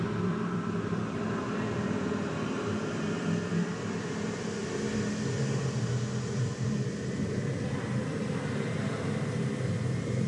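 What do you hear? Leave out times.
Steady vehicle engine noise, with one tone rising slowly in pitch throughout.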